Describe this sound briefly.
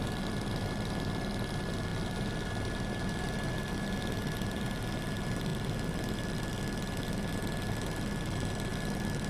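Helicopter running steadily in flight: a constant loud engine and rotor noise with a steady high whine over it.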